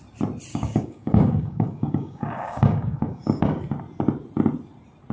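Fireworks going off at a distance: a rapid, uneven series of bangs and pops, with the heaviest booms about a second in and again about two and a half seconds in.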